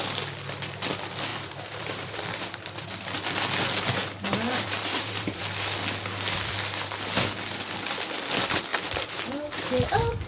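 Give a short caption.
Plastic courier bag and plastic packaging crinkling and rustling as they are pulled open and handled, in long uneven rustles that swell and fade. A faint steady low hum runs underneath.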